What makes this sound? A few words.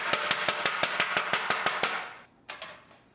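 hammer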